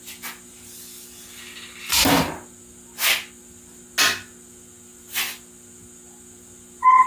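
White oak longbow being flexed and handled by its string: a loud sharp snap about two seconds in, followed by three fainter knocks about a second apart, and a brief high squeak near the end.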